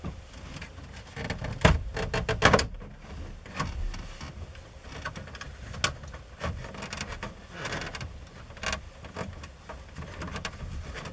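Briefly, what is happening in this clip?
Plastic dash trim on a Ford F-150 being pried and pulled loose by hand: irregular clicks, snaps and knocks as the clips release and the panel shifts.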